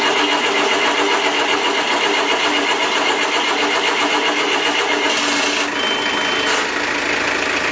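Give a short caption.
Twin Volvo turbo diesel engines starting from cold.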